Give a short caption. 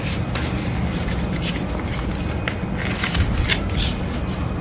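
A sheet of paper being handled and creased by hand while folding a paper plane: scattered crinkles and rubbing over a steady low hum.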